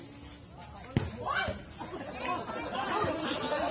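A single sharp smack of a volleyball being hit about a second in, followed by players shouting and chattering over each other.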